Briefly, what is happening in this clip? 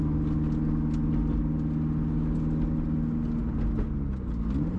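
Supercharged 1.8-litre Toyota 2ZR four-cylinder engine of a Lotus Elise Sport 220 II running steadily under way, heard from inside the cabin.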